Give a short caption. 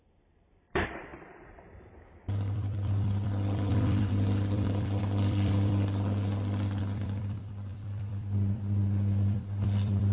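High-voltage electrical arc burning steadily.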